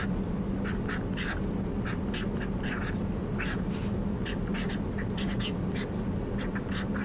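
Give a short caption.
Pen writing on paper: quiet, irregular short scratching strokes, over a faint steady low hum.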